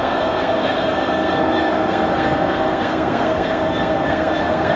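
GB Railfreight Class 66 diesel locomotive running close by, its EMD two-stroke V12 engine giving a steady drone with several held tones over it.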